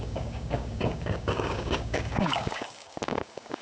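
Footsteps crunching on gravel, coming closer and getting louder, then a few close knocks and rubs as the crashed FPV drone with its camera is picked up by hand.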